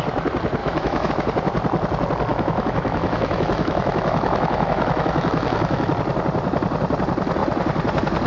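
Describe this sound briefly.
JGSDF AH-1S Cobra attack helicopter's two-blade rotor beating steadily with a fast, even pulse.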